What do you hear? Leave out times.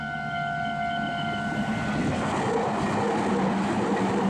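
A Japanese level-crossing warning bell rings steadily.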